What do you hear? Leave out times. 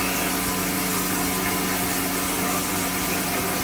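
CNC vertical milling machine running.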